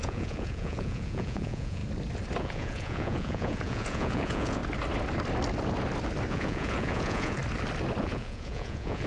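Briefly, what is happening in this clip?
Mountain bike riding a rough trail: wind buffeting the camera's microphone over a steady rumble, with many small knocks and rattles from the bike.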